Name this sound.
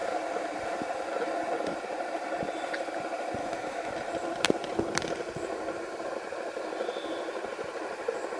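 background noise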